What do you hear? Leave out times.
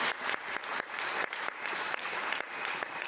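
Audience applauding, a dense patter of clapping with a few sharp individual claps close by standing out.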